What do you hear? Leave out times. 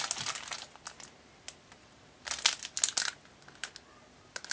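Clear plastic packaging crinkling in irregular bursts as a paper-craft kit's wrapping and bagged parts are unwrapped and handled.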